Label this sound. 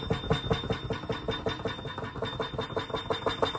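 piano action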